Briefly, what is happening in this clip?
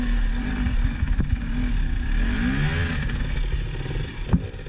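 Vehicle engine running under changing throttle, its pitch rising and falling.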